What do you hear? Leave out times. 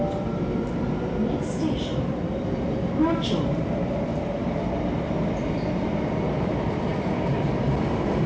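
Metro train running through a tunnel, heard from inside the carriage: a steady loud rumble and rush of wheels on rails.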